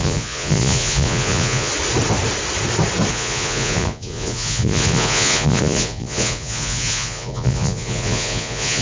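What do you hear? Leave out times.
Cardboard speaker box being handled and slid up off a foam-packed tower speaker: continuous rubbing and scraping of cardboard with scattered knocks and thumps.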